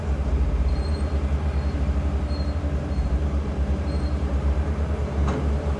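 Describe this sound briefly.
Crawler bulldozer working, its diesel engine running steadily with a high squeal from its steel tracks that comes and goes, and a few clanks.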